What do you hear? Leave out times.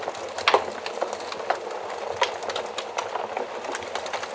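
Wood fire crackling in an open fireplace: a steady hiss of burning logs with irregular sharp pops and snaps, a few noticeably louder than the rest.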